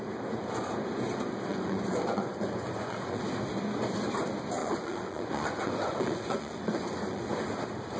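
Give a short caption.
Freight train of open-top hopper cars rolling past: a steady rumble of steel wheels on rail, with faint scattered clicks.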